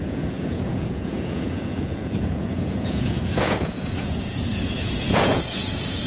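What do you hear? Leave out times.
CSX double-stack intermodal freight train rolling past at close range: a continuous rumble of wheels on rail.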